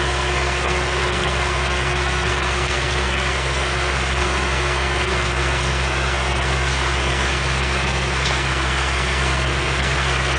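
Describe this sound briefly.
Antonio Carraro TRX 9900 tractor's diesel engine running steadily under load while its rear rotary tiller churns the soil.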